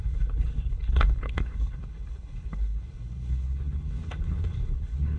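Toyota Land Cruiser 120 rally car driving hard off-road, heard from inside the cabin: a steady low engine and drivetrain rumble, broken by several sharp knocks and rattles as the car jolts over rough ground, the loudest about a second in.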